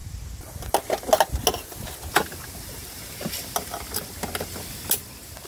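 Scattered clicks and knocks of plastic hose fittings and tubing being handled and pushed onto a 12-volt water pump, with a cluster of knocks a second or two in and the sharpest click about four and a half seconds in, over a low rumble.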